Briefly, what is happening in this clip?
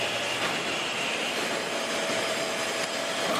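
Hydraulic scrap metal baler running: a steady mechanical noise from its hydraulic power unit.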